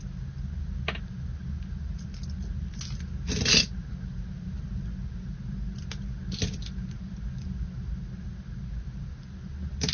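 Small metal earrings and pendants clinking faintly as they are handled in the palm and set down on the table: a few light clicks spread out, the loudest about three and a half seconds in and a short cluster near the end, over a low steady hum.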